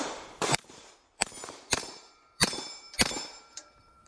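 A shot timer's start beep, then a quick string of about six shots from a Staccato XL 2011 pistol over the next three seconds, answered by steel plates clanging and ringing on after the hits.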